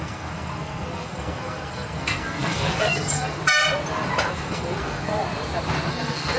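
Electric tram running with a steady low rumble under passenger chatter, with one short warning toot about halfway through.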